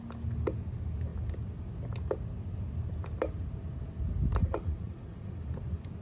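Fingers picking and peeling at a small vinyl decal and its backing: a few sharp little clicks spread through, over a low steady rumble.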